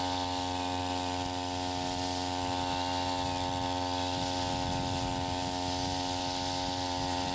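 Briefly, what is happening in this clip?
Tabata 32 cc two-stroke backpack brush cutter running steadily at high speed, with the hiss of its eight-line nylon head cutting through tall, tough grass.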